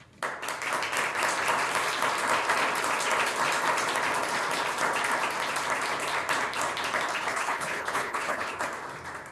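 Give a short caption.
Small audience applauding in two rounds.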